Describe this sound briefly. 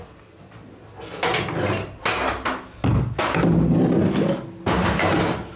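Clicks, knocks and scrapes of a stainless-steel LPG stove and its gas inlet coupling being handled as the rubber gas hose is pushed on and the coupling fitted.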